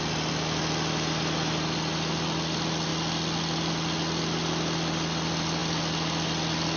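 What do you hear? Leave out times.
Large truck's engine running with a steady low drone over road noise.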